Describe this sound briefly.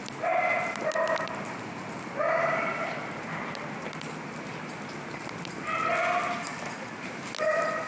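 Dog barking in short single barks, about eight spread unevenly, with sharp clicks scattered in between.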